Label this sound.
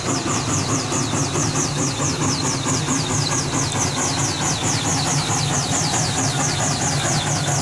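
steam locomotive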